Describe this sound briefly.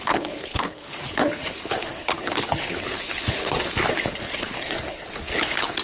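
Footsteps of a cyclist walking and pushing a gravel bike on a forest trail, with irregular clicks and knocks from the ground and the bike.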